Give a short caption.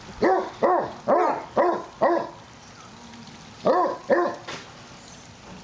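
A dog barking in play: five quick barks, each rising and falling in pitch.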